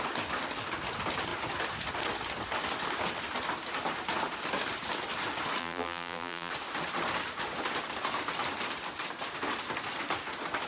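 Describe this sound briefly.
Heavy rain falling steadily in a hailstorm, a dense, even patter of many small impacts on a surface.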